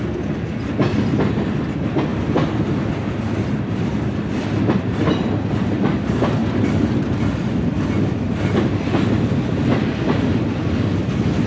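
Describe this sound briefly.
Freight train cars rolling past with a steady rumble, the wheels clacking irregularly over rail joints.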